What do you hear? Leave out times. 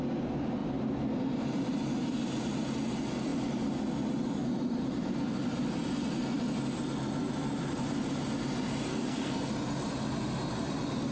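Steady in-flight drone of an aircraft engine and rushing air heard inside a chase plane's cockpit, with a faint high whine on top.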